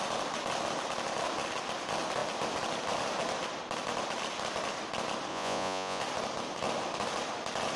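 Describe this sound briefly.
A long string of small firecrackers, a judas belt, going off on the pavement in a continuous rapid crackle of bangs.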